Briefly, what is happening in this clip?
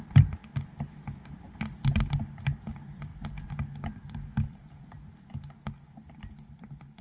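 Raindrops striking a GoPro dome housing.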